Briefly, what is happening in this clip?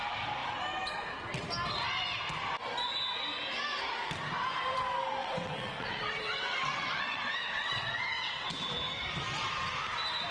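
A volleyball rally on a hardwood gym floor: sneakers squeak again and again, the ball is struck with sharp smacks now and then, and players call out and shout.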